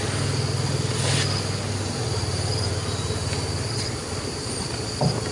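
Insects trilling steadily on one high note, faint, with a low rumble under the first few seconds and a single short knock about five seconds in.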